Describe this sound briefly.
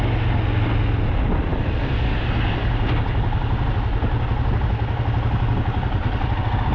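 Royal Enfield Himalayan's single-cylinder engine running at low town speed, its note shifting a little with the throttle, over a steady hiss of tyres on wet pavement.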